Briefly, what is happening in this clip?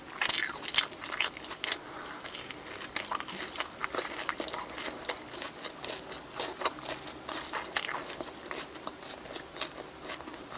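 Close-miked eating of a soy-sauce fried chicken drumstick: irregular crunching bites into the crisp skin and chewing, with many small crackles and clicks.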